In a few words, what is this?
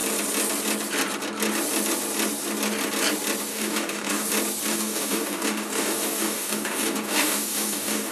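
drill press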